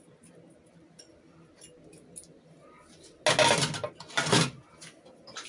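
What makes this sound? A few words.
clatter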